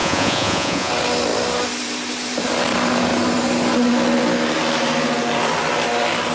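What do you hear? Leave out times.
An electric motor switches on suddenly and runs steadily with a humming tone. It gets louder in a few stretches.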